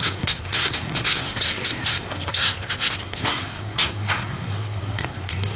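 Felt-tip marker writing on ruled notebook paper: short, irregular scratchy strokes as a word is written out, with two sharper ticks near the end, over a faint low hum.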